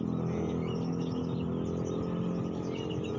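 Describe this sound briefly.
A motor vehicle engine running steadily close by, with caged birds chirping over it.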